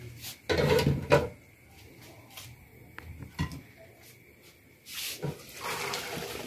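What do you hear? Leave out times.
Pots, lids and dishes being handled: scattered clinks and knocks.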